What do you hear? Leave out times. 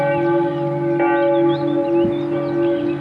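Church bells pealing.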